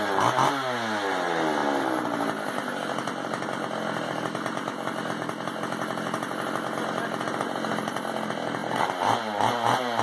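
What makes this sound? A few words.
chainsaw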